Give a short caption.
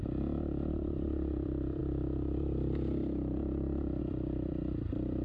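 2018 KTM 350 XC-F's single-cylinder four-stroke engine running under load on a dirt trail.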